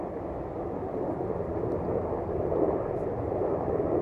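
Strong wind buffeting the microphone: a steady rough rushing noise that swells a little with gusts.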